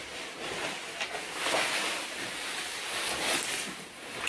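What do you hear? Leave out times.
Fabric rustling as a padded winter coat is pulled on and a cloth bag is handled, with a few light knocks and clicks scattered through it.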